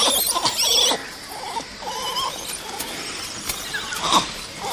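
Langur monkeys calling: shrill, wavering squeals in the first second, then fainter scattered calls, with one more short call a little past four seconds.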